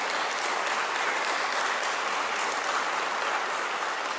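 Audience applauding: steady clapping of many hands that starts to die down near the end.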